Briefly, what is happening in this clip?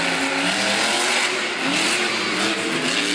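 Monster truck engines running loud, revving up and down again and again as the trucks drive.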